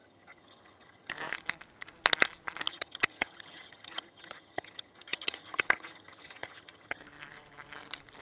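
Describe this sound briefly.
Wild bees buzzing around a nest.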